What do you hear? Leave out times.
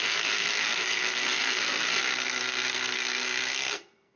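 Two cordless impact drivers, a SKIL PWR CORE 20 and a Master Force Boost, hammering together as they drive long screws into a wooden beam.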